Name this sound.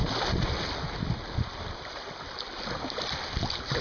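river rapids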